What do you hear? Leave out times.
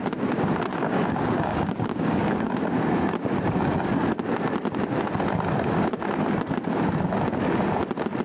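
Aerial fireworks display: shells bursting and crackling in a continuous barrage of bangs, many in quick succession with no pause.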